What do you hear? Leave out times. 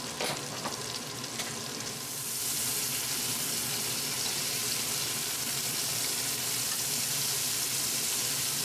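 Whole shrimp sizzling in butter in a frying pan.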